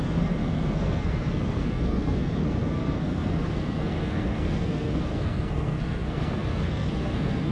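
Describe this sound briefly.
Honda MSX 125's small single-cylinder four-stroke engine running under way, its low note rising and falling with throttle and gear changes, under steady wind rush on the microphone.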